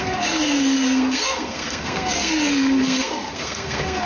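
1:32-scale slot cars lapping an oval track, their small electric motors giving a whine that drops in pitch on each pass, with a hiss of pickup and tyres on the track. The passes repeat about every two seconds.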